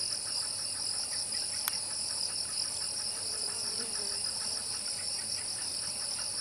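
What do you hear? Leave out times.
Steady, high-pitched chorus of insects: a continuous shrill drone in two pitches that never lets up, with faint scattered calls beneath it.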